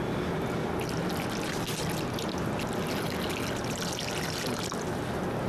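Water pouring from a watering can into a solid seedling tray, trickling and splashing as the tray fills around the pots.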